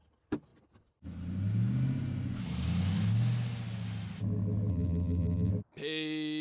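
GM Vortec truck engine running with a fitted dry-flow air filter: the revs rise and fall twice with a loud intake rush as they climb, then settle to a steady run that cuts off suddenly. A single sharp click comes about a second before the engine is heard.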